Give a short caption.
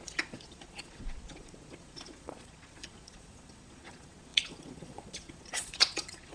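Close-miked chewing and wet mouth smacks of people eating starch fufu dipped in banga soup.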